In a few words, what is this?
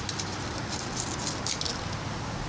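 knife cutting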